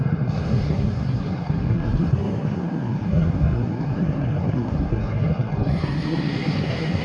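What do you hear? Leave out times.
A Tri-Rail diesel locomotive and its passenger coaches pulling slowly into a station, the engine running steadily.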